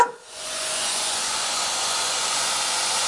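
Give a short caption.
A vacuum cleaner runs with a steady rushing noise while a husky barks loudly at it about a dozen times, singly and in quick runs of two or three. The barking is the dog's fear of the vacuum.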